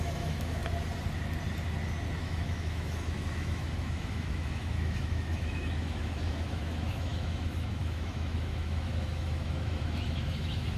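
A steady low rumble with no clear pitch that runs unbroken under faint outdoor background sound.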